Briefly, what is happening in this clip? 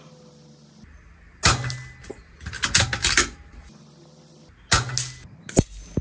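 Daystate Wolverine R .22 PCP air rifle, sub-12 ft·lb, firing: three sharp cracks.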